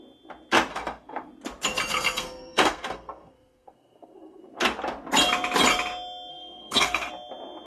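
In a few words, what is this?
ringing object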